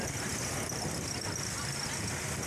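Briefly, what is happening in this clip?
Steady road and wind noise from a moving vehicle, with a low engine hum and indistinct voices now and then.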